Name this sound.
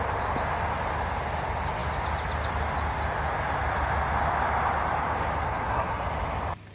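rushing noise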